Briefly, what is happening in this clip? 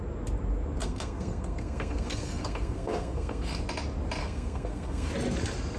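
Scattered light clicks and taps of a screwdriver and small parts being handled on a cassette deck's tape transport.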